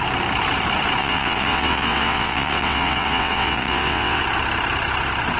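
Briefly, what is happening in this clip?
A loaded Tata lorry's diesel engine running as the lorry moves slowly forward.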